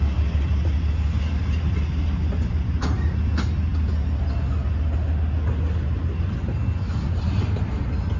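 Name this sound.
freight train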